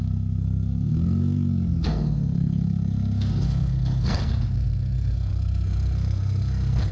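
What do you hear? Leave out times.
Car engines running steadily, with the pitch sweeping up and down several times as the Mazda RX-8 with its catalytic converter cut off is driven around and up onto a trailer.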